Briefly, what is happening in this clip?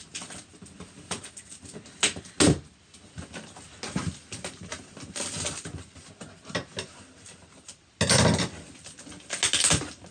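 A cardboard shipping box being worked open by hand, with irregular scraping, tapping and ripping of cardboard and packing tape. A few of the ripping noises are longer and louder.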